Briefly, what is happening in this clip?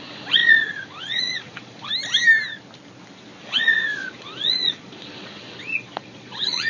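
Four-week-old kittens mewing over and over.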